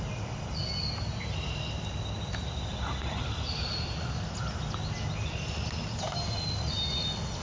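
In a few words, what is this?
bird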